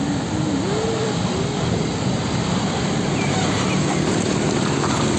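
Isuzu fuel tanker truck's diesel engine and tyres running as it drives past on a road, with traffic noise, growing gradually louder toward the end as the truck comes close.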